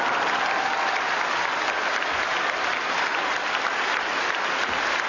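Theatre audience applauding: dense, steady clapping throughout.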